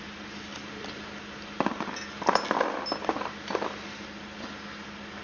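Steel parts of a sawn-through tapered roller hub bearing clinking and rattling as the cut cage and rollers are worked apart by hand. There is a cluster of clinks from about two seconds in to about four seconds, over a steady low hum.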